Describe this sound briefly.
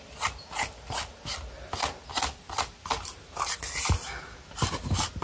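A brown ink pad dabbed again and again against the edges of a paper card to distress them.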